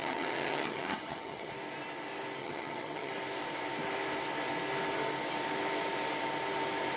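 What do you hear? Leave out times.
SJ E2-class 2-8-0 steam locomotive no. 1333 starting a train.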